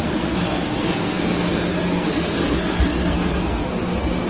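Kato KF-50MX engine pump's small OHV engine running at a steady speed.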